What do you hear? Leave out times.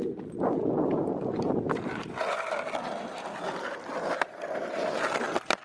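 Skateboard wheels rolling over rough asphalt, a steady rumbling noise.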